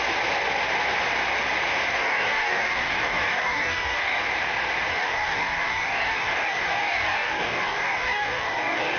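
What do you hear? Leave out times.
Model trains running on layout track: a steady mechanical whir of locomotive motors, gears and wheels on the rails.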